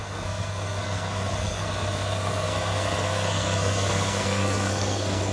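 Case MX110 tractor's six-cylinder diesel engine running steadily under load while pulling a seed drill across tilled soil, with a broad hiss of the field work over the engine's low hum. It grows louder, peaks about three and a half to four and a half seconds in, then eases off.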